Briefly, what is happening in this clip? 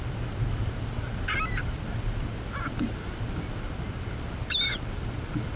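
Laughing gulls calling.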